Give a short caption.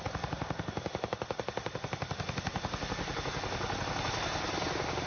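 Boeing CH-47 Chinook tandem-rotor helicopter flying overhead: rapid, even blade thumping from its twin rotors.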